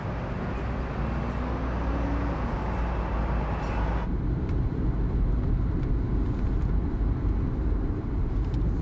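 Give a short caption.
City street traffic with cars driving past, one engine note rising briefly.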